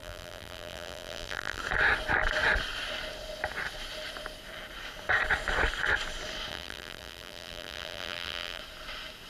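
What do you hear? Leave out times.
Snowboard sliding over snow.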